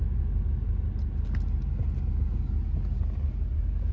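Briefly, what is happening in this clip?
Porsche 928 S4's 5.0-litre V8 revved several times, each rev climbing and falling back.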